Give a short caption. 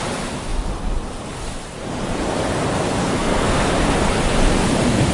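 Small waves washing up a sandy beach.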